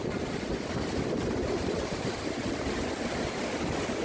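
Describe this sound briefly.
Rushing floodwater of the swollen Narmada river: a steady noise of fast-moving water. Several stretches are louder and hissier, and they cut in and out abruptly.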